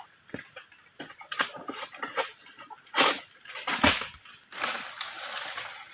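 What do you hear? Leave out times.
Steady high-pitched drone of insects, broken by scattered sharp knocks and rustles from a long-poled harvesting sickle (egrek) working the fronds in the crown of a tall oil palm.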